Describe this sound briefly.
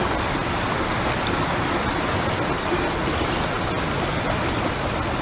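Wind blowing across a trail camera's microphone as a steady hiss.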